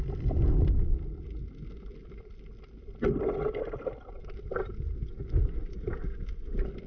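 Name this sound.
underwater water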